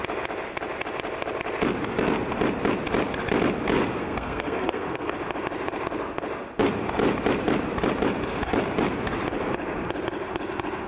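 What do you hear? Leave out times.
ZI-shaped firework cake firing a continuous barrage: a steady rushing hiss of shots going up.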